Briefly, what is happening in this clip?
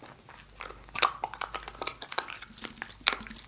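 A dog chewing and crunching dried kangaroo ribs, with many irregular sharp crunches of dried bone.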